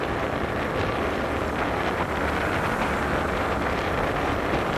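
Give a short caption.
Steady wind rushing over the microphone, mixed with the running of a Honda scooter's small engine and tyre noise, cruising at a steady low speed.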